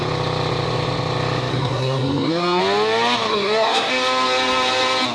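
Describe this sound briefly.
Snowmobile engine running steadily.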